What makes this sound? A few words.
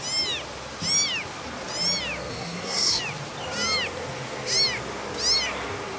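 kitten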